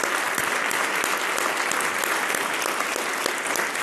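Audience applauding, with one clapper close by standing out in sharp, evenly spaced claps about three a second.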